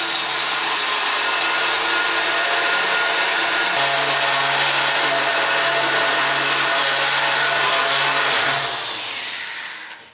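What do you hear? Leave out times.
Cordless angle grinder fitted with an abrasive cone, grinding the inside of a steel pipe to smooth out burr-bit marks.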